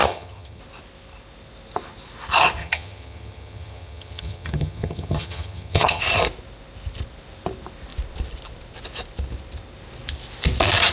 VEGETABLES CUTTING - 3
Sound of someone who is cutting vegetables (chicory). Sound recorded with a ZOOM H4N Pro.
Son de quelqu’un qui coupe des légumes (endive). Son enregistré avec un ZOOM H4N Pro.
cut, knife, slice, couteau, eat, cook, legumes, kitchen, legume, nourriture, vegetable, cooking, food